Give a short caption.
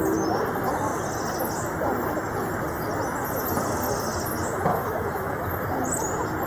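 Wild birds chirping and singing on and off over a steady low background hiss.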